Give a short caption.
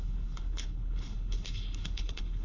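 Light plastic clicks and handling noises as a crimped metal pin on a solar cable is fitted into a plastic solar plug housing.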